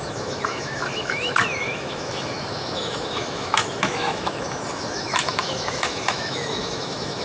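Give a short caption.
Scattered sharp clicks and light knocks of plastic and metal as a speaker driver is worked loose from a portable speaker's plastic housing and a screwdriver is handled.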